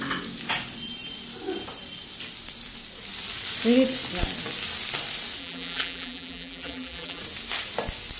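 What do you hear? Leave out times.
Chopped onion, garlic and green chili sizzling in hot oil in a non-stick frying pan, stirred with a spatula that scrapes and taps against the pan now and then.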